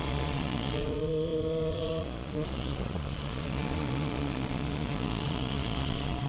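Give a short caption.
KTM 125 EXC two-stroke enduro engine with a DOMA Sixdays exhaust, ridden hard and pulling up through the gears. Its pitch climbs steadily and drops sharply at each gear change, several times over.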